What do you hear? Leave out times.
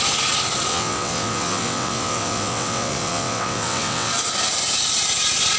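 Homemade circular saw bench running steadily, with a constant high whine from the machine.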